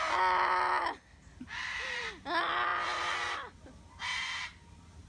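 Cockatoo screeching: a series of about five loud, harsh calls, the longest about a second each, with short pauses between.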